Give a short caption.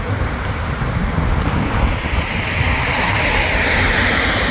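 Urban street ambience.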